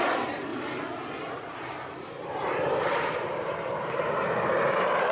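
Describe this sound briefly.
F-16 fighter jet's engine noise during a low demonstration flight.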